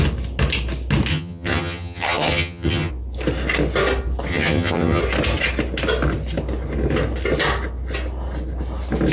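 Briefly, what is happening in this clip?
Irregular clicks and light metallic taps as a screwdriver and the brass terminal screws and wire lugs are worked on an electric range's terminal block while a power cord is connected.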